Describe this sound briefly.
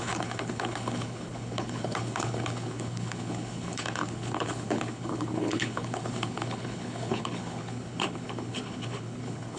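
Hands working in a motorcycle helmet's padded liner: irregular light clicks and taps of plastic parts and snaps, with fabric rustling.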